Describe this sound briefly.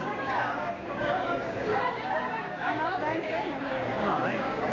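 Crowd chatter: many people talking at once across a large hall, several voices overlapping throughout.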